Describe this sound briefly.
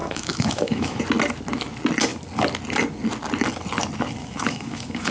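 Close-up chewing of a crisp pollock-roe baguette: its crust crunches and crackles in quick, irregular snaps.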